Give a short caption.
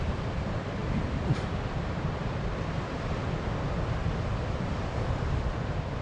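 Sea waves washing and breaking against a shore of black volcanic rock, with wind buffeting the microphone.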